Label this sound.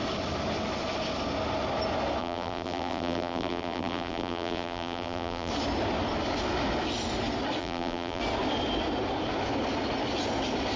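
freight train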